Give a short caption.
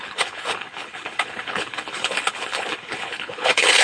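Metal parts of a folding multifunction shovel clinking and rattling as it is handled and stowed in a shoulder bag.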